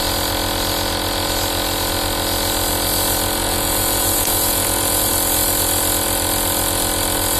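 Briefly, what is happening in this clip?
Steady electric motor hum at a fixed pitch.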